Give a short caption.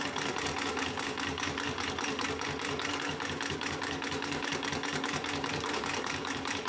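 Hightex 7273ECO heavy-duty sewing machine stitching continuously through several layers of thick lifting-sling webbing. It keeps a rapid, even stitch rhythm over the hum of its motor, with no pauses.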